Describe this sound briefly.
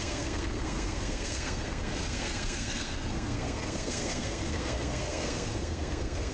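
Double-stack intermodal well cars rolling past close by.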